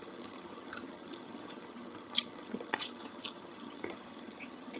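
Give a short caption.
Close-miked eating: a person chewing and biting fast food, with sharp, wet mouth clicks at irregular intervals over a faint steady hum.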